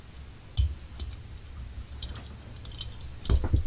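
Small clicks and taps of a die-cast toy car being handled and turned over in the fingers. Near the end come a few louder clicks and soft knocks.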